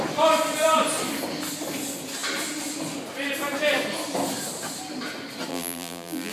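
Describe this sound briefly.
Voices calling out in a reverberant gym, over the shuffling footsteps of boxers shadowboxing on a tiled floor.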